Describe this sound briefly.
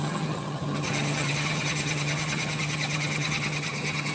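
Metal lathe running as a cutting tool bores and turns a rusty steel bar held in a four-jaw chuck, giving a steady rasping cutting noise.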